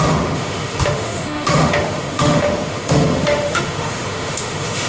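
Heavy Chinese cleaver chopping a poached chicken breast into pieces on a thick round wooden chopping block: about five sharp, heavy chops, a little under a second apart.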